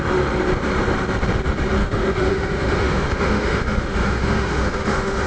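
Motorcycle riding at a steady speed: a steady engine hum under heavy wind rumble on the action camera's microphone.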